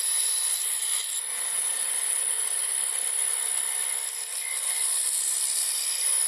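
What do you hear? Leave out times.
Small benchtop power saw running steadily with a high whine as its thin blade cuts through a thin white sheet being fed by hand.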